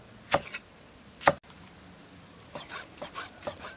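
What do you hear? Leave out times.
Cleaver chopping mushrooms on a thick wooden chopping block.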